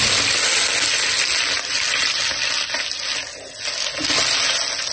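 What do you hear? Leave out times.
Flour-coated Black Sea gobies sizzling steadily in hot oil in a frying pan, with forks poking and turning the fish in the pan.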